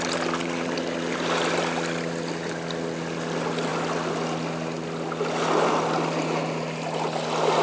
La Couarde-sur-Mer, France - The sea
The sea during the low tide on the small beach of La Couarde.